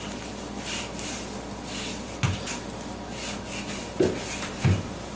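Rolling pin working pie crust dough on plastic wrap over a pastry mat: faint swishing strokes, with three soft thumps in the second half.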